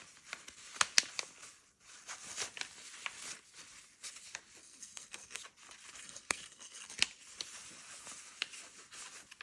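Rustling and small irregular clicks of a thin nylon drawstring pouch being handled, its cord loosened and the pouch opened, with small sample packets inside shifting against it.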